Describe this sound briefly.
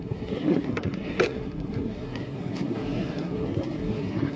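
Wind buffeting the microphone over water lapping against a kayak hull, with a few short sharp clicks and knocks from fishing gear being handled on the kayak.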